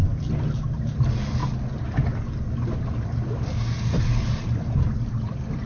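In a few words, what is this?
boat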